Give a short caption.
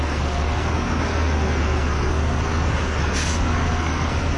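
Diesel truck engine running steadily with a deep drone, heard from inside the cab as it drives over a rough dirt road.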